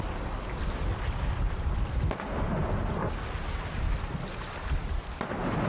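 Aerial firework shells bursting: two sharp bangs about three seconds apart, each followed by a rolling, rumbling echo.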